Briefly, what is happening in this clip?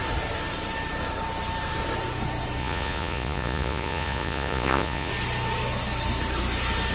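Carpet pre-spray wand hissing steadily as it sprays the carpet, over a steady low machine drone.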